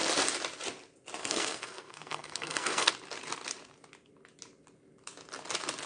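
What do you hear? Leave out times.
Plastic bag of dried bean vermicelli (glass noodles) crinkling loudly as it is picked up and handled.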